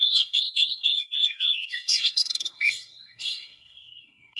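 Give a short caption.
Male Oriental magpie-robin singing: loud, varied phrases of clear whistles and fast chattering trills, broken by short pauses.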